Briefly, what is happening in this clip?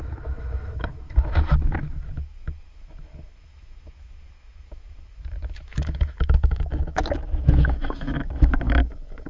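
Water sloshing against an action camera's waterproof housing held at and under a river's surface, heard muffled through the case: a steady low rumble with many small knocks and several louder swashes.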